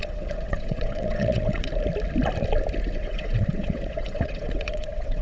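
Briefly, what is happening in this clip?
Muffled underwater sound of moving water, a steady wash with many faint scattered clicks.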